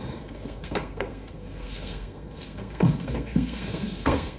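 Small bristle hand brush sweeping across a tile floor in short, soft strokes, with a few light knocks of the brush against the tiles.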